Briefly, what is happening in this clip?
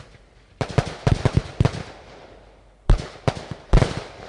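Lesli Crowd Control 130-shot, 25 mm firework cake firing: a steady string of shots launching and bursting with hard bangs.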